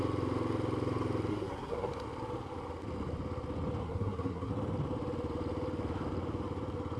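Yamaha FZ25 motorcycle's single-cylinder engine running while riding. The engine note drops and quietens about two seconds in, then runs on steadily at lower revs.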